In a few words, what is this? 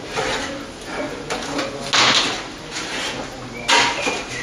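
plastering knife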